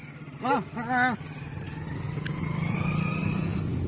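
Car engine heard from inside the cabin as the car pulls away, its steady hum growing louder and rising slightly in pitch over the last two seconds. Two short called words come about a second in.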